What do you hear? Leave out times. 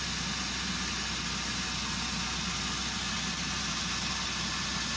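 Band sawmill running, its band blade spinning as the saw head moves up to a large log.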